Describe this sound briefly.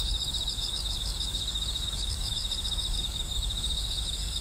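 Night insect chorus: crickets holding a steady high trill.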